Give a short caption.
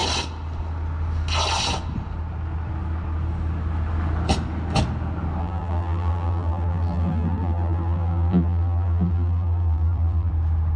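ASMR sounds from a close microphone with its gain turned all the way up, played through a loudspeaker.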